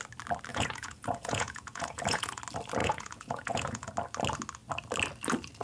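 Close-miked wet eating sounds of soft squid innards in broth being chewed, with squelches and smacks in quick, irregular succession.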